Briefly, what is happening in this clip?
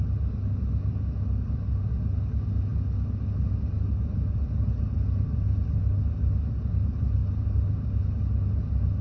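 Strong hurricane wind buffeting the microphone, heard as a steady low rumble.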